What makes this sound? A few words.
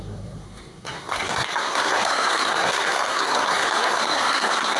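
applause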